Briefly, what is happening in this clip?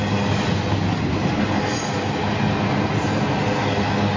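Double-stack intermodal freight cars rolling past close by: a steady loud rumble of steel wheels on the rails.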